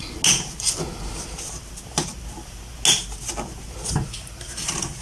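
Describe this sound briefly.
Flexible metal retaining tabs on the back of a picture frame being bent open one by one.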